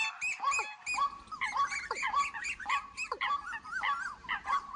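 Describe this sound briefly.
Recorded decoy bird calls played for luring migrating birds: a fast, regular series of harsh repeated calls.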